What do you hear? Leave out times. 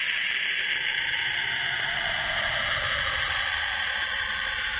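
Saturn's radio emissions, as picked up by the Cassini spacecraft and converted to sound: a steady hissing wash with slowly drifting bands of pitch.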